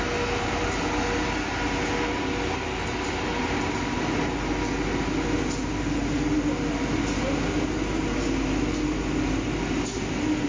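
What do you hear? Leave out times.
Local passenger train pulling in along a station platform.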